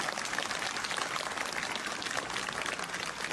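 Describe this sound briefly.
Crowd applauding: a dense, steady patter of many hands clapping, welcoming the speaker as he waves from the lectern.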